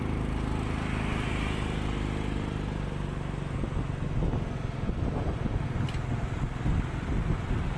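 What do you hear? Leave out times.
Motorbike engines running amid road traffic, with steady low wind rumble on the microphone.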